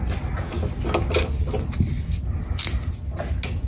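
A few faint metal clicks and taps of a socket and ratchet being fitted onto an oxygen sensor, the sharpest click about three seconds in.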